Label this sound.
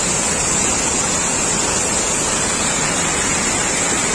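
waterfall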